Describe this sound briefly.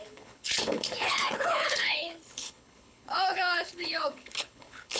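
Excited children's shouts, squeals and laughter, over metal-and-plastic Beyblade spinning tops clattering against a raw egg and the plastic stadium.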